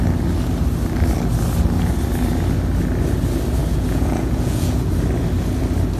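A kitten purring steadily while it is being stroked.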